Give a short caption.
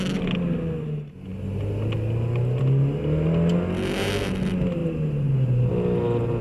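Ford Sierra RS Cosworth's turbocharged four-cylinder driven hard on a circuit, heard from inside the cabin: the engine note climbs through the gears and drops again under braking, over and over, with short hissing bursts now and then.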